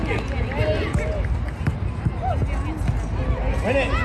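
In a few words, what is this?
voices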